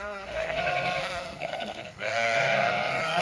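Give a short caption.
A flock of Zwartbles ewes bleating, many overlapping, quavering calls from several sheep at once, one after another, with a few louder bleats standing out.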